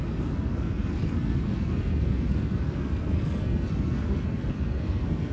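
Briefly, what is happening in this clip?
Union Pacific freight train's covered hoppers and tank cars rolling past: a steady, unbroken low rumble of steel wheels on rail.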